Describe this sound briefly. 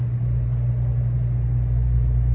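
A steady low hum runs throughout, with no change in level.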